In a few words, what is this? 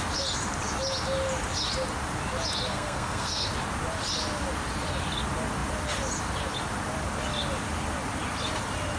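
bird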